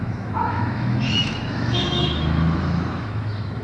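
Outdoor urban background: a steady low rumble of distant road traffic, with a few brief high-pitched sounds in the first half.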